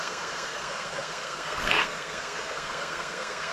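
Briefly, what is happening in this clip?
River water running steadily and faintly.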